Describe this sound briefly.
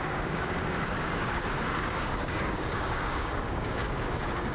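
Bus engine and road noise with passengers' voices inside the cabin.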